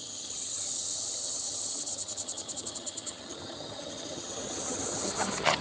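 Dense, high-pitched insect chorus buzzing steadily, with a fast pulsing of about nine beats a second that comes and goes. Near the end a bicycle rides past close by, with a few short clicks and rattles.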